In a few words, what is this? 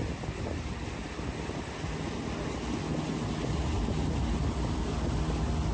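boat motor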